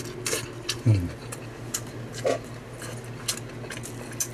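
Scattered light clicks and ticks of chopsticks against a black plastic takeaway tray as rice noodles and salad are picked up, with a short low grunt from a voice about a second in.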